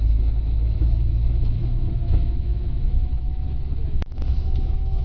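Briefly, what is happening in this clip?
Low, steady engine and road rumble heard from inside a moving vehicle.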